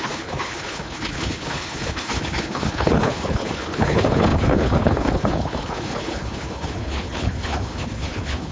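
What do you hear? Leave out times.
Narrow-gauge railway train running, heard from on board.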